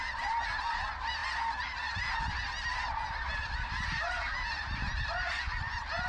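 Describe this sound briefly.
A large flock of snow geese calling overhead: a dense, continuous clamour of many overlapping honks.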